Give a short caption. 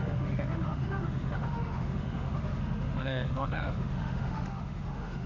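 A passenger river ferry's engine running with a steady low drone, under indistinct chatter of passengers.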